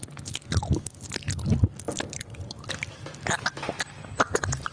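Wet, crunchy chewing and mouth noises very close to a microphone: an irregular run of sharp clicks and crackles.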